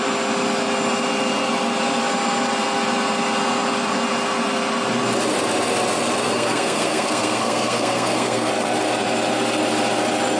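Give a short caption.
Band saw running steadily with a hum of several steady tones and a couple of light clicks.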